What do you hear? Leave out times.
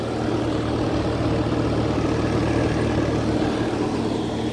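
Diesel engine of a Bobcat T595 compact track loader idling steadily.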